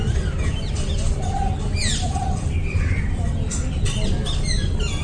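Birds chirping in the background: scattered short chirps that slide downward, several in quick succession at times, over a low steady rumble.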